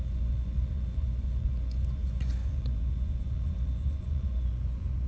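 Steady low rumble of room background with a faint thin high tone that stops about four and a half seconds in, and a couple of faint scratches of a coloured pencil on paper near the middle.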